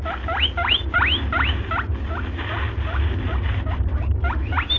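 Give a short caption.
Looped background soundtrack of rapid, squeaky chirps over a steady low hum.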